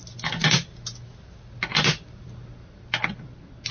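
Steel hex screwdriver bits snapping one by one into the magnetic sockets of a plastic mouth-shaped bit holder. There are four sharp clicks, the loudest about two seconds in.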